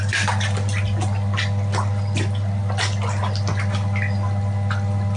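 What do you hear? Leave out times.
Cuvier's dwarf caiman splashing in its tank water as it snatches food from metal feeding tongs, in several irregular bouts. A steady low hum runs underneath.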